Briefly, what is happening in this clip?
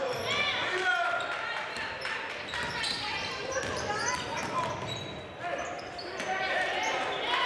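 Basketball game sounds in a large gym: a basketball dribbled on the hardwood court, with the voices of players and spectators calling and chattering throughout, all echoing in the hall.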